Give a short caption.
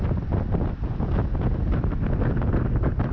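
Wind buffeting a GoPro 7's microphone on a moving bicycle, a steady low rumble with many small ticks and rattles through it.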